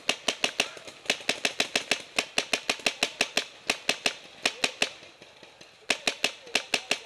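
Paintball marker firing rapid strings of sharp shots, about five to eight a second, with short breaks between strings and a longer pause about four and a half seconds in.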